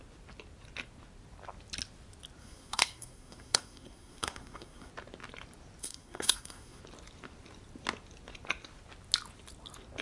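Close-miked mouth sounds of a person chewing soft chocolate and strawberry mousse cake: wet clicks and smacks at irregular intervals, the sharpest about two and a half and six seconds in.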